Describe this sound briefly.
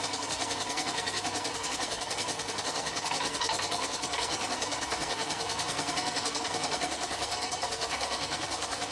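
Small T. E. Haynes-design model steam engine running steadily with a fast, even beat.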